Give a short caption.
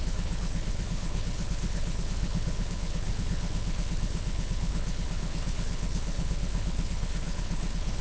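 Steady low electrical hum and buzz with a fast, even pulsing, over faint hiss and a few thin steady whines: the noise of a blank stretch of videotape after the recording has ended.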